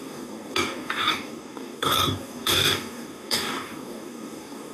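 Metal spoon clinking and scraping against a plate while scooping food, about five short strokes in the first three and a half seconds.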